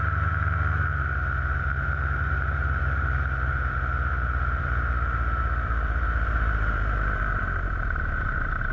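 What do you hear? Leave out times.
Paramotor engine and propeller running in flight.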